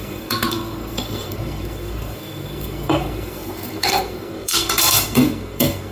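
A steel ladle clinking and knocking against a stainless steel mixing bowl, a scattering of sharp metallic clinks with the loudest cluster about four and a half seconds in, as jaggery syrup is poured into rice flour and stirred.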